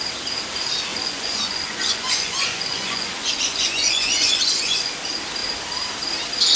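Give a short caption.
Forest ambience: a high, steady insect trill that does not let up, with birds calling over it in several bursts of quick calls.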